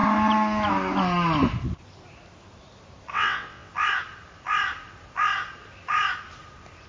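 A cow mooing in one long, drawn-out call that cuts off abruptly about one and a half seconds in. After a pause, a crow-like bird caws five times, evenly spaced.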